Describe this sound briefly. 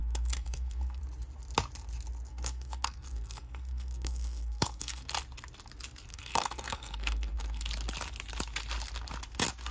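Small cardboard toy-car box handled and opened by hand.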